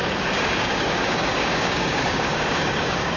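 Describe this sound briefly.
Freight train cars (boxcars and covered hopper cars) rolling past: a steady, loud rumble and rattle of steel wheels on the rails.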